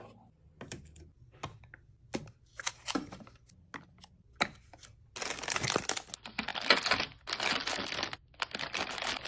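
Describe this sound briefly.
Plastic food packaging crinkling and rustling as it is handled, among it a bag of apple slices and a multipack of plastic-wrapped string cheese, with sharp clicks and taps as plastic yogurt cups are set into a clear plastic fridge bin.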